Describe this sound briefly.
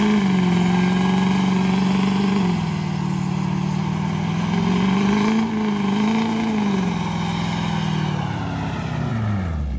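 Lifted square-body crew-cab pickup doing a burnout: its engine is held at high revs, the pitch wavering slightly, over the hiss of spinning rear tyres.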